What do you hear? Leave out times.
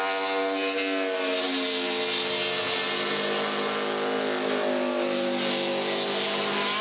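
Classic racing motorcycles passing at speed one after another. The engines run at high revs, their pitch rising and falling with gear changes and as each machine goes by, with several heard at once.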